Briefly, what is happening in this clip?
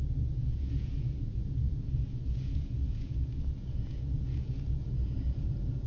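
A steady low rumbling drone, with a few faint soft noises higher up over it.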